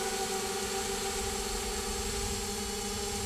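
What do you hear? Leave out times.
FPV multirotor's electric motors and propellers whining steadily, heard from the onboard camera.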